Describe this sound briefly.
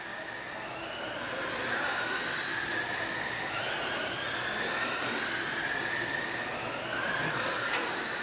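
Several radio-controlled oval race trucks running flat out together, their motors and drivetrains giving overlapping high-pitched whines. Each whine climbs as a truck speeds up along a straight and drops back as it slows into a turn, again and again as the trucks lap.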